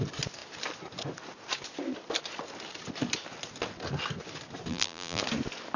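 Steel locking pliers and spring clamps clinking and knocking against each other and the bench, with cloth rustling, as a clamped knife is handled and wiped with a rag. Scattered sharp clicks come at irregular intervals, a few louder than the rest.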